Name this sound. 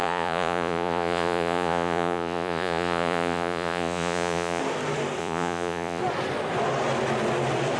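race car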